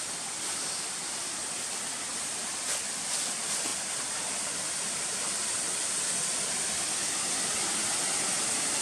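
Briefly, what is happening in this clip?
Waterfall pouring down a rocky channel into a pool: a steady rush of falling water that grows gradually louder as it is approached.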